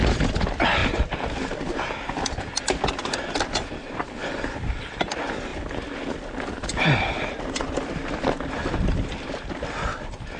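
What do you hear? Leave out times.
Mountain bike tyres rolling over loose rock and gravel, with wind on the microphone.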